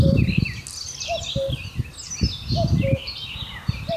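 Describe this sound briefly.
Birds chirping and twittering throughout, over a faint regular two-note pulse.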